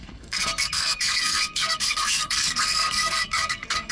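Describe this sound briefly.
A metal spoon stirring and scraping around the inside of a cast-iron camp oven, mixing gravy into the meat juices, with rapid strokes and a metallic ring from the pot.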